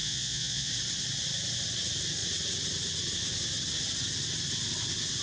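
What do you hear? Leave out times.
Steady, unbroken high-pitched insect chorus that holds at an even level.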